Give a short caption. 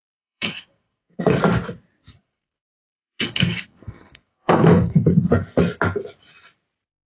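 Metal parts of an electric demolition breaker knocking and clattering as they are handled on a workbench: about half a dozen irregular thunks.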